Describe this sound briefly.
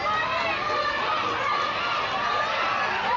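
A crowd of children's voices shouting and chattering over one another, steady throughout.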